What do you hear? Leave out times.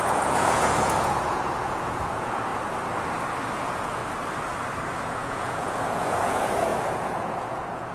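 Road traffic going by.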